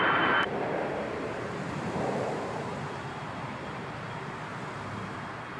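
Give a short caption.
Twin-engine jet airliner climbing out overhead at takeoff power.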